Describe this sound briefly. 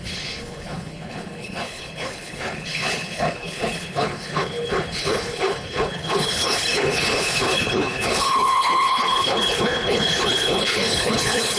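A1 Peppercorn 4-6-2 steam locomotive Tornado pulling away.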